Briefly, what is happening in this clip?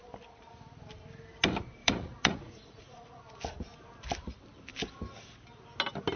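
Cleaver chopping on a round wooden chopping block.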